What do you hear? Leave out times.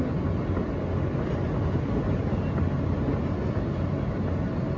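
R160A-2 subway train running along the track: a steady rumble of steel wheels on rail.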